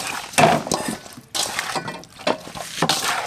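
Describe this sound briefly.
Raw chicken drumsticks being mixed by hand with seasoning in a large metal bowl: irregular wet squelches and knocks of the meat against the bowl, with occasional clinks of the metal.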